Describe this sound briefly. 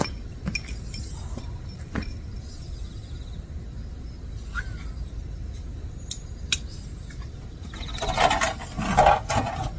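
Items being handled in a car's open boot: scattered clicks and clinks.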